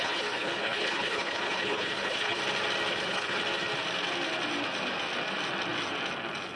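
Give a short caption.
Metal lathe taking a rough boring pass inside a metal tube.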